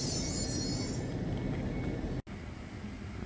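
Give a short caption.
A train running through the station with a low rumble.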